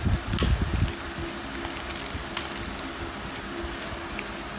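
Handling noise from gloved hands positioning a cartridge tattoo machine on paper: a few soft knocks and a sharp click in the first second, then only a faint steady hum.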